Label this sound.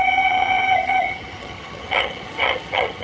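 model steam locomotive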